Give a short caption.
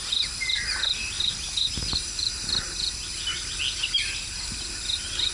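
Forest ambience: a steady high insect drone.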